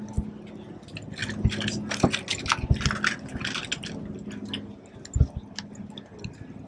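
Walking on wooden pier planks: irregular taps, clicks and rustles, with a few heavier knocks and a faint low hum underneath.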